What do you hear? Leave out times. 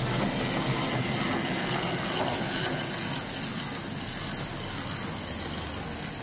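Hornby OO gauge J94 0-6-0 tank locomotive model running along the track, its small electric motor whirring and its wheels rolling over the rails in a steady noise.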